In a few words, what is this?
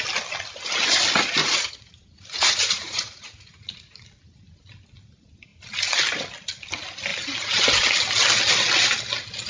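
wrapping paper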